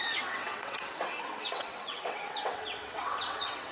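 Insects trilling steadily at a high pitch, with birds calling over it in many short, falling chirps, and a single click about a second in.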